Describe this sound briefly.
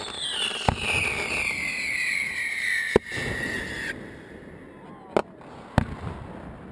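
Aerial fireworks display.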